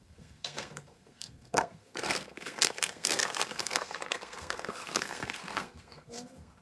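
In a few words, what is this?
plastic bag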